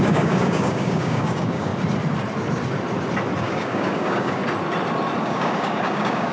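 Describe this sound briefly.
Saxon-Meyer narrow-gauge steam locomotive hauling a freight train past on street track.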